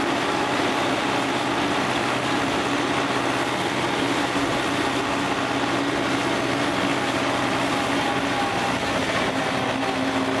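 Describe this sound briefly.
Case David Brown 995 tractor's three-cylinder diesel engine running steadily as the tractor is driven along.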